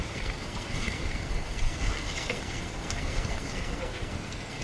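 Water lapping and splashing around a floating plastic pontoon, with faint voices in the background.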